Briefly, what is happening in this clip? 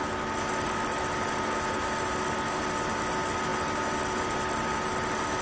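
Steady electrical hum and hiss, with a couple of faint constant whines, unchanging.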